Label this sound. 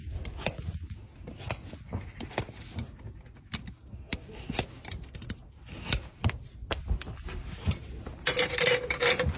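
hoof trimming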